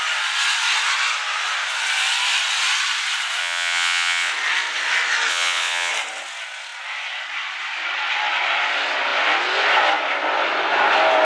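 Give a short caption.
Dirt Late Model race cars' V8 engines at full throttle, a pack racing around a dirt oval.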